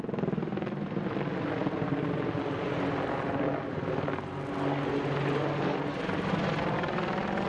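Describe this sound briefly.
Apache attack helicopter flying low past and overhead: a steady rotor and turbine sound whose tone sweeps and shifts as it passes.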